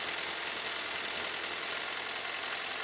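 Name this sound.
car engine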